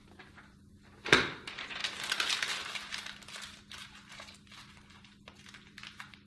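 A sheet of paper ripped out with one sharp tear about one and a half seconds in, then crumpled by hand into a ball. The crinkling is loudest just after the tear and dies away over a few seconds.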